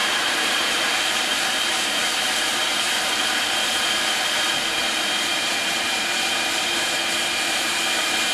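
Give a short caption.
Shop vacuum running steadily with a whine, its nozzle held at a drilled anchor hole in a concrete foundation wall while an air blow gun blasts the drill dust out of the hole to clean it for epoxy.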